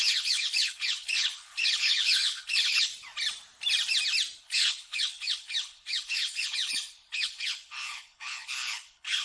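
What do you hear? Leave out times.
Ring-necked parakeet squawking: scattered harsh calls with pauses between them.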